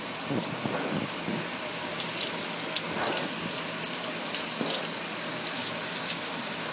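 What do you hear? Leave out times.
Water spraying steadily from a garden hose onto a metal gas grill, hissing and splashing as it runs off onto the concrete.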